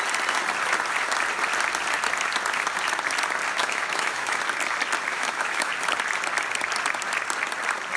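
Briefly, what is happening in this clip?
Banquet audience applauding.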